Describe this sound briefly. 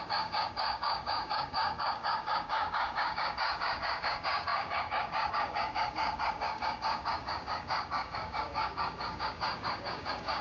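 Sound-equipped HO-scale model of Frisco steam locomotive #1630 running, its onboard speaker playing a steady rhythm of steam chuffs.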